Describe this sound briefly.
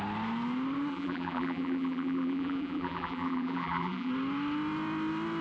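Drift car engine revving hard, its pitch climbing and dropping again and again with the throttle and held high through longer slides, over the steady noise of tyres sliding.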